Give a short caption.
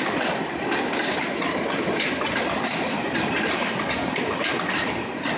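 A freight train's tank cars and boxcars rolling past, a steady loud rumble with frequent clacks of the wheels over the rail joints.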